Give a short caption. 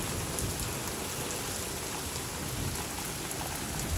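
Steady monsoon rain falling on desert ground.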